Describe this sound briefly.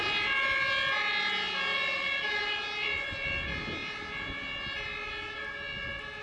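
Fire-service swap-body truck (WLF) driving off with its engine running.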